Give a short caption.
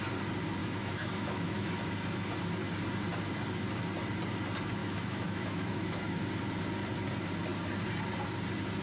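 A steady low hum runs throughout and is the loudest sound, under the faint sizzle of chicken masala sauce simmering in a wok and a metal ladle stirring and scraping through it.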